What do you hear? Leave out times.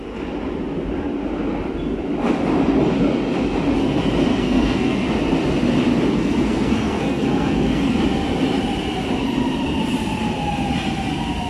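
Milan Metro Line 2 Leonardo train pulling into an underground station.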